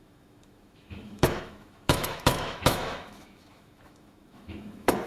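Mallet striking a leather hole punch through a leather strap onto a stone slab, punching 3 mm rivet holes. A light tap and four sharp blows come in quick succession about a second in, then another tap and a single blow near the end.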